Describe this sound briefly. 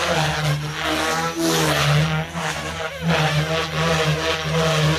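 Goosky S2 electric RC helicopter.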